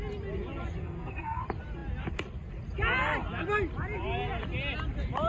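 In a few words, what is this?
cricket bat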